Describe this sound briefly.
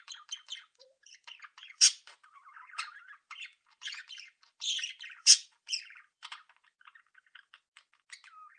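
Budgerigars chattering and warbling almost without a break.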